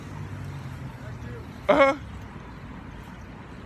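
Low, steady hum of a motor vehicle engine that fades away about one and a half seconds in, over faint street background noise.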